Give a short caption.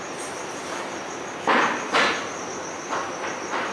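Steady, evenly pulsed high chirping like crickets.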